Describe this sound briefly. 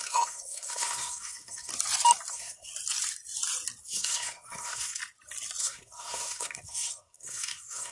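Metal detector giving short beeps as its search coil is swept over ground, the detector's signal that metal lies beneath.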